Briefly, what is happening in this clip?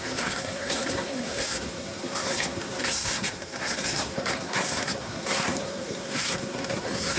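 Flow abrasive water jet cutting a plate.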